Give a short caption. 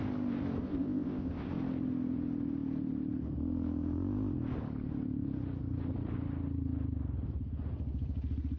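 Yamaha Raptor 700R quad's single-cylinder four-stroke engine running on the trail, its pitch rising and falling with the throttle.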